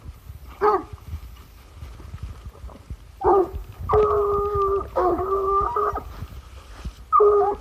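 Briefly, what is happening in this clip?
Bruno de Saint-Hubert scent hounds baying in long, drawn-out calls while following a trail.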